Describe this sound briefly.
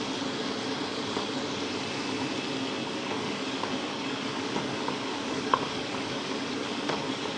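Flour-coated chicken pieces deep-frying in hot oil: a steady sizzle and bubbling, with a few faint clicks.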